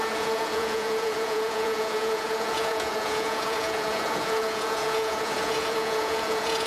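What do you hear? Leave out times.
Škoda 14Tr trolleybus heard from inside the cabin.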